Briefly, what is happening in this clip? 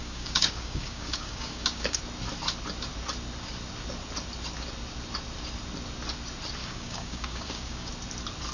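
A person eating crispy fried chicken wings: scattered small crunches and wet clicks of biting and chewing.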